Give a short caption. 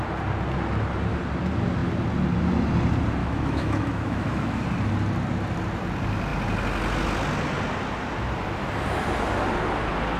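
City street traffic.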